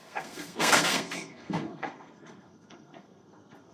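Wooden plank doors being pushed shut: a loud rushing noise about a second in, with a few knocks around it.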